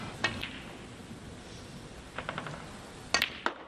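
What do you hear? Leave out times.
Sharp clicks of snooker balls striking each other and the cue tip hitting the cue ball.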